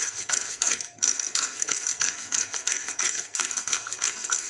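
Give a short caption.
Bottle-top pepper grinder being twisted to grind black peppercorns, making a rapid, dense clicking crackle.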